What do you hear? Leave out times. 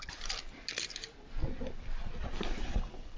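A small hooked Murray cod splashing at the water's surface about the rocks as it is lifted out by hand.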